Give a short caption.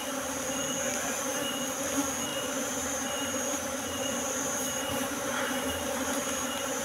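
Steady humming buzz of a large colony of Asian honeybees (Apis cerana), many bees in flight around the hive box.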